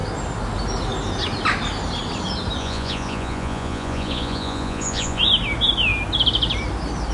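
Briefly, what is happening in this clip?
Garden songbirds singing: short, high twittering phrases and chirps come and go all through.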